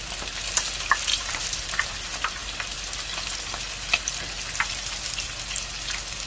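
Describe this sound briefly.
Battered shrimp deep-frying in hot oil: a steady sizzle with frequent sharp crackles and pops.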